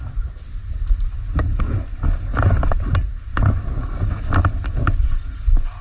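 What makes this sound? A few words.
footsteps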